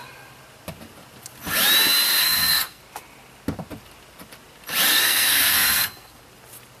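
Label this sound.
cordless drill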